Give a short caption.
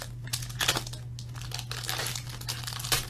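Plastic trading-card pack wrappers being torn open and crinkled by hand, with cards handled between, in irregular bursts over a steady low hum.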